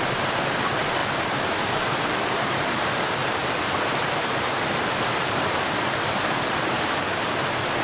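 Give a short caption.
Cascading waterfall: water rushing and splashing down over rocks in a steady, unbroken roar of white noise.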